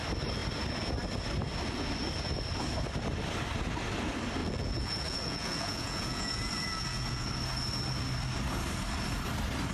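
Passenger train running, heard from an open carriage window: a steady rumble and rush of wheels on track, with a thin, high wheel squeal as the train takes a curve. The squeal holds for a few seconds, breaks off, and comes back for several more.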